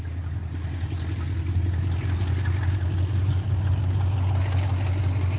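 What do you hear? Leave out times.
Chinese diesel locomotive approaching and passing at speed.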